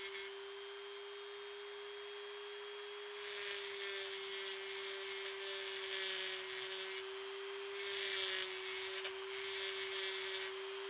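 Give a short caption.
Handheld rotary tool running with a steady whine as its bit grinds the inside of a die-cast metal toy car body, with a scratchy rasp of the cutter on the metal.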